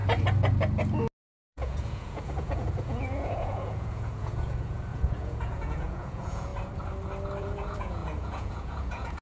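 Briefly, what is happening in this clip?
Domestic chickens clucking around the coops.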